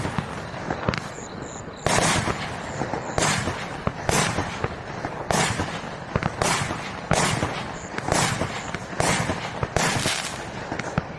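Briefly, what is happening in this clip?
Bigsmile Showbox, a 180-shot compound firework cake with 16 mm tubes, firing. It starts as a dense, continuous barrage of shots and crackling bursts.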